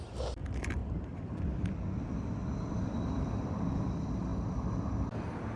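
Steady low rumble of wind and road noise while riding a motorbike, with a few sharp clicks about half a second in. The rumble cuts off abruptly about four and a half seconds in, giving way to quieter street sound.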